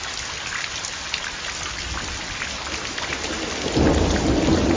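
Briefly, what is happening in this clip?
Steady rain falling, with many separate drops ticking.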